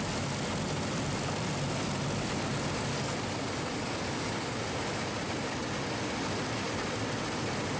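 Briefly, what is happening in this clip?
Vintage Allis-Chalmers self-propelled combines running while harvesting grain: a steady engine hum under the even noise of the threshing machinery.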